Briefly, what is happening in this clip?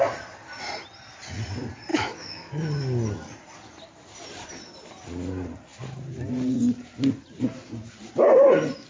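Dogs barking at intervals.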